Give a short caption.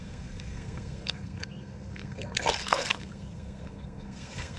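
A speckled trout splashing in shallow water as it is released by hand.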